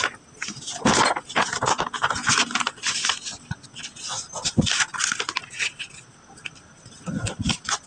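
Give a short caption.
A sheet of paper being handled, folded and creased by hand, in short irregular rustles and crinkles.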